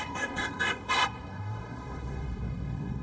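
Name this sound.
car horn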